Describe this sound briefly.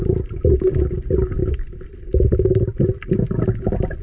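Underwater sound over a coral reef, heard through the camera's housing: a steady hum under many scattered sharp clicks.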